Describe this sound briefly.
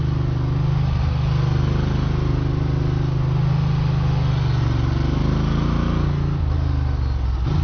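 Ducati Monster motorcycle's L-twin engine running under way, heard from on the bike.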